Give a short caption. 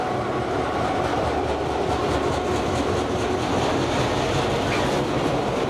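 A long freight train of open wagons rolling past close by, behind a GM diesel locomotive, with a steady rumble and clickety-clack of the wheels over rail joints and a few sharper knocks.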